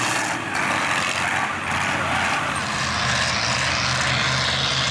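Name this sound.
combine harvester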